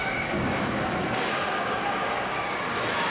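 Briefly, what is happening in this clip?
Steady, echoing ice-rink din: many overlapping voices from spectators and benches mixed with skates and sticks on the ice.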